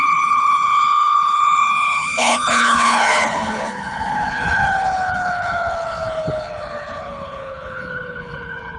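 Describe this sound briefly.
Fire engine siren wailing as the truck approaches, its pitch rising and falling over and over in overlapping sweeps.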